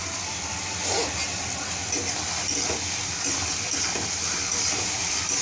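Potato sticks and eggplant pieces sizzling in hot oil in a metal wok while being stirred, the spatula scraping and tapping against the pan every second or so.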